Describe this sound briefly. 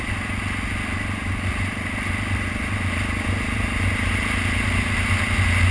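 2012 BMW G650GS Sertao's single-cylinder engine running under way on a dirt road, with a steady low rumble of wind and road noise.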